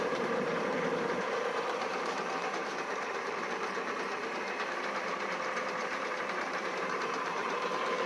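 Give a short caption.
LeBlond engine lathe running with a steady machine hum.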